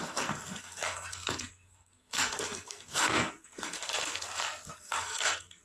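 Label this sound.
plastic strips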